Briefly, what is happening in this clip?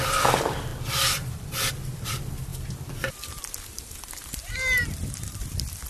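Scattered knocks and clatter of kitchen work.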